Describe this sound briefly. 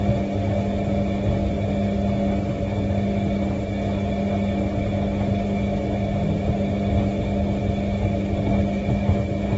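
Bosch WFCX 2460 front-loading washing machine running mid-wash with a steady motor hum.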